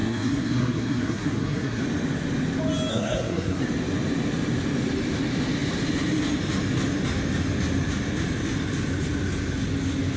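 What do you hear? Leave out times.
Freight train passing the level crossing: a loud, steady rolling noise of wagons on the rails.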